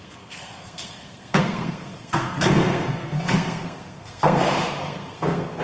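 A series of irregular knocks and clunks as tools and parts are handled and set down at a workbench and tool trolley, about seven in all, the loudest about a second and a half and four and a half seconds in.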